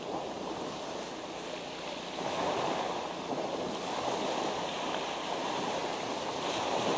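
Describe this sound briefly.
Sea surf breaking and washing up a pebble beach.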